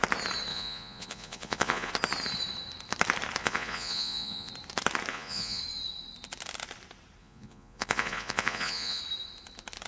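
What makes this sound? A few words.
firework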